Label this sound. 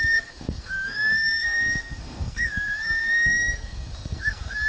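whistled call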